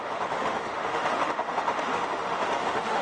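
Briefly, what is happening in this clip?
An Indian Railways express train blows its multi-tone horn as it approaches.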